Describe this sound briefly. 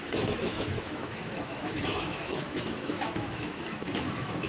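Close-up eating sounds from a man eating rice and stingray with his hands: chewing and lip-smacking with irregular wet mouth clicks.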